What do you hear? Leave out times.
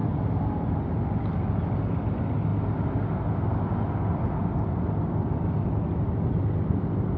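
Steady low rumble of distant engines and traffic around a port.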